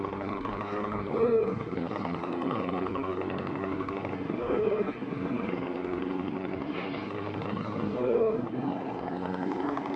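Remote-control model truck running, a steady engine-like drone with a brief louder swell about every three and a half seconds.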